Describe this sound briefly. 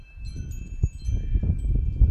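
Wind chimes ringing: several clear metal tones struck at irregular moments, each ringing on, over a steady low rumble.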